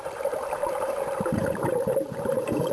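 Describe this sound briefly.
Scuba divers' exhaled bubbles gurgling and streaming up from their regulators, heard underwater.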